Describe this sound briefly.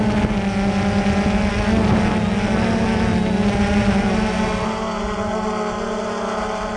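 DJI Phantom 2 quadcopter's four electric motors and propellers running in flight, a steady buzzing hum with a fixed pitch, heard from the camera on the drone.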